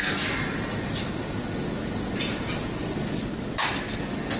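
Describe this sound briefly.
Steady low hum of running workshop machinery, with scattered metallic clanks and knocks that ring briefly.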